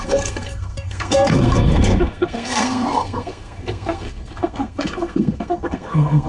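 Chickens clucking in short, scattered calls, with a louder burst of noise about one and a half seconds in.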